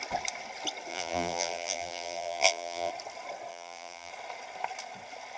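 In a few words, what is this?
underwater ambience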